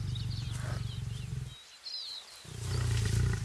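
Male lion roaring: a long, deep roar, a short pause about one and a half seconds in, then a second roar. Birds chirp faintly above it.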